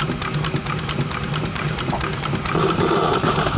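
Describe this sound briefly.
Scratch-built model Armstrong hydraulic pumping engine running on compressed air, starting suddenly with rapid, even exhaust beats and mechanical clatter.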